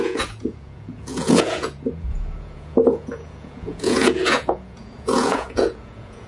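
Chef's knife slicing through a red onion onto a plastic chopping board: five crisp cuts a little over a second apart, each ending in a knock on the board.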